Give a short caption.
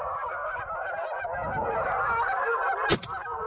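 A dense, unbroken chorus of geese honking.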